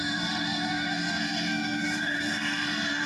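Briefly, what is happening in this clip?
Sonalika DI-50 RX tractor's diesel engine running steadily under load while it pulls a rotary tiller through dry soil.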